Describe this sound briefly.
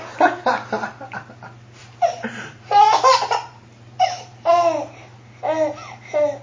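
A baby laughing in short repeated bursts together with a man's laughter, over a steady low hum.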